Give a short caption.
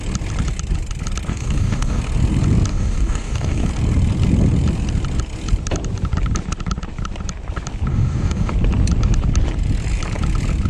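Mountain bike riding down a dirt trail: wind rumbling on the microphone over tyre noise, with frequent rattling clicks from the bike over bumps.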